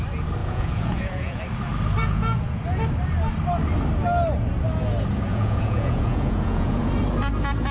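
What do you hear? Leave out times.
Cars and trucks passing close by on a busy road, a steady low rumble of engines and tyres.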